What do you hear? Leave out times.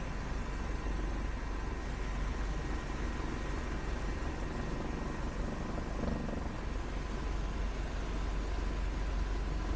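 Helicopter in flight: a loud, steady drone of rotor and engine noise with a faint steady whine.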